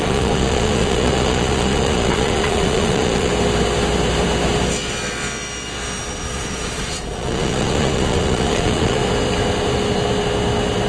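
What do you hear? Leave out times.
Table saw running steadily while it cuts walnut boards.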